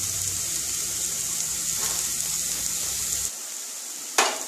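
Chopped vegetables sizzling in oil in a non-stick frying pan: a steady hiss that drops a little about three and a half seconds in. One sharp knock near the end.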